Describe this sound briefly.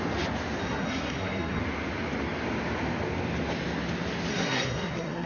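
Tyne and Wear Metrocar pulling into the platform and braking to a stop over a steady rumble.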